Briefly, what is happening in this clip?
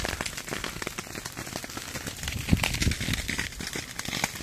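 Dense crackling of dry vegetation, a rapid run of sharp irregular clicks.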